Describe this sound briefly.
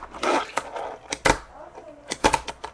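Tech Deck fingerboard clattering on a wooden tabletop: an irregular run of sharp clicks and taps as the board is popped and lands during ollies and kickflips, with short scuffs of the wheels and board sliding between them.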